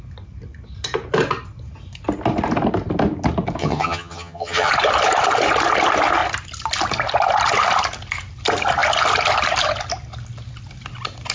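Water sloshing and splashing in a plastic tub as a hand swishes a small die-cast toy car through it, in uneven bursts of a second or two. A sharp knock about one and a half seconds in, before the splashing starts.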